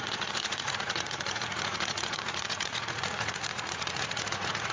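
Drag-racing car engine idling, a steady, even run of rapid exhaust pulses.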